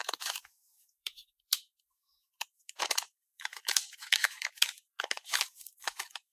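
Small plastic parts bag crinkling in the hands, in irregular short crackly bursts.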